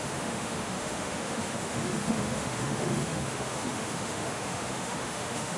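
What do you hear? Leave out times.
Steady rain falling, an even hiss.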